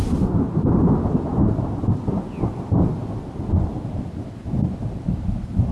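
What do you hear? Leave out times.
A deep, rolling rumble of thunder.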